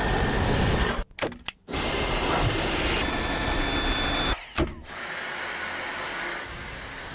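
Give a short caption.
Dyson V8 Absolute cordless stick vacuum running, a rushing noise with a faint high whine, broken by several quick cuts and clicks.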